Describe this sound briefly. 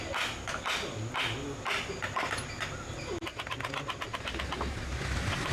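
Wooden mallet striking a wood-handled carving chisel as it cuts into a block of wood.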